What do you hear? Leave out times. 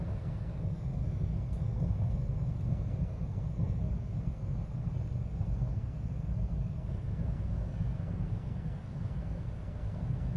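Steady low rumble of an electric commuter train running along the track, heard from inside the passenger car.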